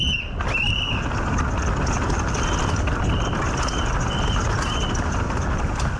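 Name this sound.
mountain bike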